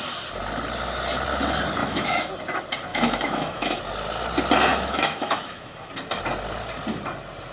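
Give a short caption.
Large crawler bulldozer's diesel engine working hard and swelling and easing several times as the machine maneuvers, with scattered clanks and knocks from its steel tracks and undercarriage.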